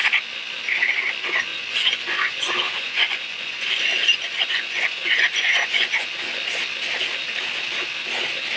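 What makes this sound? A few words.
belt grinder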